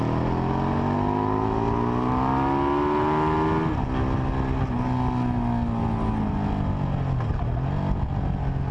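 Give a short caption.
KTM 1190 RC8R's V-twin engine under hard track riding, its pitch climbing as it accelerates and dropping back again several times over. Wind rushes over the microphone.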